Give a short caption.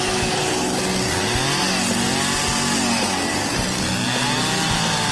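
Two-stroke chainsaw running at high revs.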